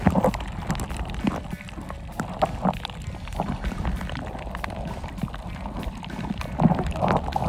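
Muffled underwater audio from a camera held under the sea while snorkeling: a low, steady water rumble with irregular clicks and knocks.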